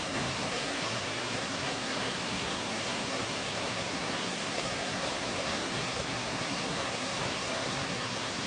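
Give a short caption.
Sekinoo Falls, a broad waterfall of several strands, pouring into its plunge pool: a loud, steady, even rush of falling water.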